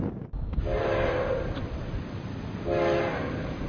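Train horn blowing a steady multi-note chord, a blast starting about half a second in and another about two and a half seconds in, over a low rumble.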